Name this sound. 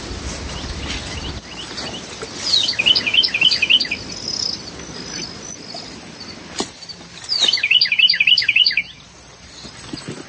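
bird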